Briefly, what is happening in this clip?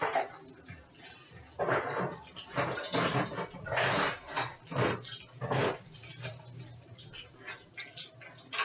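Kitchen work at a counter: scattered sharp knocks and clinks of eggs being cracked against a bowl and things set down.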